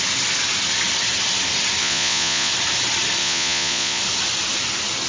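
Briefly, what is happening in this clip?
Water running steadily from a bathtub tap, an even hiss.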